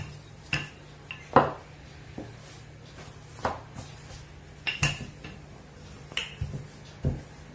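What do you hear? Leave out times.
Wooden rolling pin rolling out dough on a tabletop: faint, irregular knocks and clicks as the pin and hands work over the dough and table, over a low steady hum.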